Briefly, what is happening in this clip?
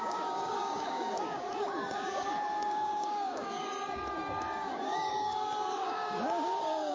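Crowd shouting and cheering at a tug of war, many voices holding long yells at once.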